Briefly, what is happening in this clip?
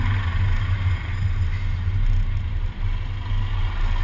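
Low, steady rumble of wind and road noise on a camera mounted outside the front of a moving city bus, with surrounding traffic.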